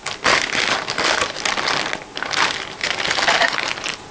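Plastic packaging bag crinkling and rustling as a bagged part is lifted out and handled, in irregular rustles with a couple of brief pauses.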